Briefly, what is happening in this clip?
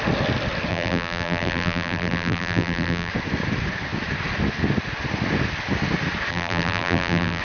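Wind rushing and buffeting over the microphone of a camera on a track bike moving at about 28 mph, a steady hiss with gusty low rumbling throughout.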